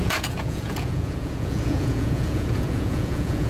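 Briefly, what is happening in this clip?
Steady low rumble of road traffic, with a few sharp metal clicks from hands working at the centre of a car's front wheel hub.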